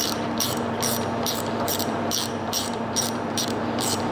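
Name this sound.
workshop machinery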